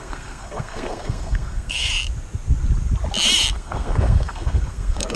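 Fly-fishing tackle at work: three short rasping zips from the fly line and reel, about a second and a half apart. Under them runs a steady low wind rumble on the microphone.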